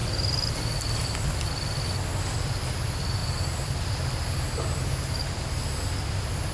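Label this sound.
insects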